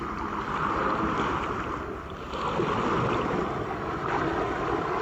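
Small waves lapping and washing up on a sandy beach, faint, swelling twice.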